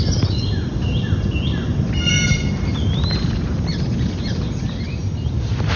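Wild birds calling: a harsh, buzzy call right at the start and again shortly before the middle, with short rising whistled notes in between, over a low steady rumble. A few light clicks or rustles start near the end.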